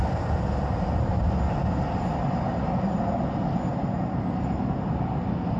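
Diesel High Speed Train with Class 43 power cars running away into the distance: a steady rumble of engines and wheels on rail that eases off slightly as it recedes.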